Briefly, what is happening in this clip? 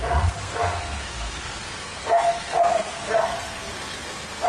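A dog barking faintly in short bursts of two to four barks, several times, over a steady hiss of light rain.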